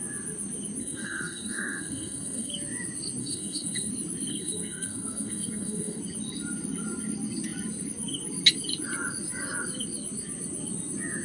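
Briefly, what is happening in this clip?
Steady, high-pitched trilling of insects in the background.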